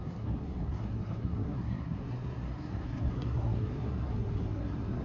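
A motor vehicle driving, its engine running steadily under a continuous low rumble.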